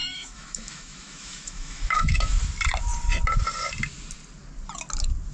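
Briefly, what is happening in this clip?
Spoons clinking and scraping against pots and plates, in irregular bursts of clatter with short ringing notes.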